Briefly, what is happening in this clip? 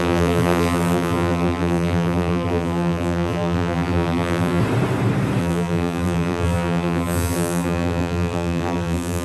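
NYC subway R142-series train running at speed, a steady rumble with a low hum.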